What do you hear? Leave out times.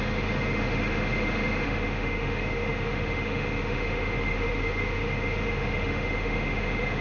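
MD-530F helicopter's turbine engine running steadily, heard from inside the cockpit: a constant whine and high whistle over a low rumble.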